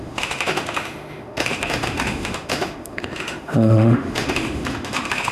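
Typing on a computer keyboard: several short runs of keystrokes with pauses between them.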